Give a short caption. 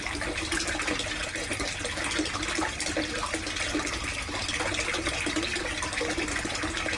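Water running steadily into a plastic koi tub, with a constant patter of small splashes.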